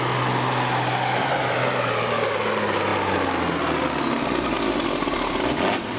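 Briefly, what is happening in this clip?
Cabover semi truck's diesel engine under full load pulling a weight-transfer sled, a steady heavy drone.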